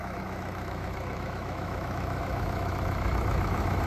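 Preet 6049 tractor's diesel engine running steadily as the tractor drives slowly in low gear, growing gradually louder as it comes closer.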